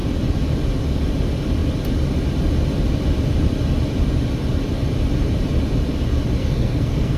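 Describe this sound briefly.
Steady low rumble of road and engine noise inside a Mercedes-Benz car cruising at highway speed.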